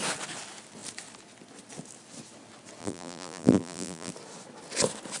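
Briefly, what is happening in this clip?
Handling of the iPad's retail packaging as it is opened.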